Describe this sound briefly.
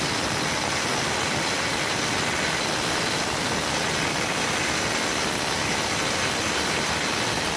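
Harbor Freight pneumatic needle scaler running loudly and steadily without a break, its bundle of steel needles hammering against rusted steel and chipping off the rust scale.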